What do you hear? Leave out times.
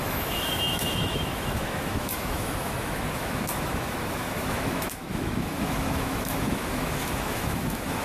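City street traffic noise: a steady low rumble of passing cars and buses, with a few sharp clicks scattered through it.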